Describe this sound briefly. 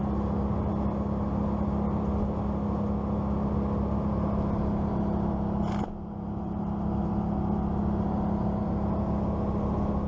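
A motor running steadily at one constant speed, with a strong even hum.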